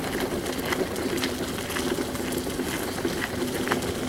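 Footsteps on a dirt-and-gravel trail, a few soft crunches at an uneven pace.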